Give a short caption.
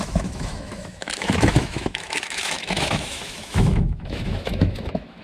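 Hands rummaging through discarded cardboard boxes and plastic-wrapped packaging in a dumpster: continual irregular crinkling, rustling and knocks as items are shifted and pulled out.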